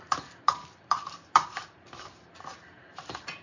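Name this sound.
potato masher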